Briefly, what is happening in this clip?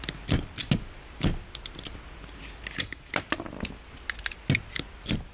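9mm cartridges being pushed one at a time into an M&P Shield pistol magazine by hand.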